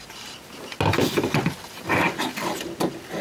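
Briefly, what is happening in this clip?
Hard plastic transforming-robot toy being handled and set down on a tabletop. A single click.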